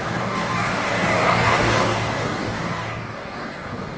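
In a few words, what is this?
telehandler engine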